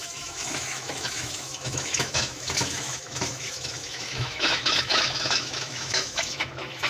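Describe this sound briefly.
Tap water running onto boiled tripe pieces in a perforated steel colander while hands rub and rinse them, with splashes.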